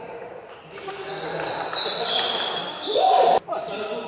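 Table tennis rally: the celluloid ball knocking off the table and the rubber paddles, with voices in a large hall. The sound cuts out for a split second near the end.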